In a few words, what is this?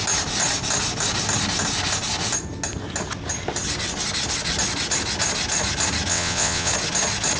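sanding block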